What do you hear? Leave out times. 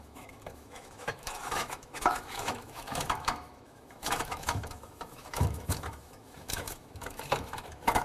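Thin sheet-metal heat shields and a steel exhaust manifold being handled on a wooden workbench: irregular clinks, rattles and knocks of metal parts as the shields are fitted onto the new manifold.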